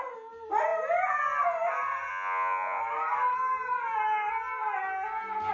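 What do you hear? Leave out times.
Two huskies howling together, their long wavering howls overlapping.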